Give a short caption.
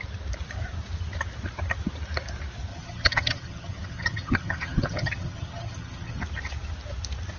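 Rhodesian Ridgeback licking and chewing at a slice of honeydew melon held to its mouth: faint, irregular clicks and smacks of tongue and jaws, over a low steady background hum.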